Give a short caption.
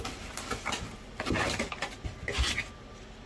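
Scraping, rustling and knocks as a plastic washing-machine water inlet valve is worked out of its foam packing inside a cardboard box.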